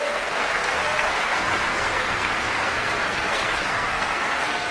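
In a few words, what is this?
applause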